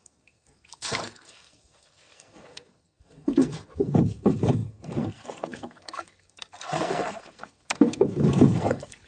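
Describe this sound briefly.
Water being bailed out of a leaking canoe: a hand bailer scoops bilge water from the hull and tips it over the side, again and again, each scoop a short splashy pour.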